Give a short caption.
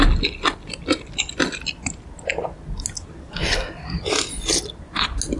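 Close-miked ASMR chewing and biting of pork backbone meat from a gamjatang stew: a steady run of irregular mouth clicks and crunches.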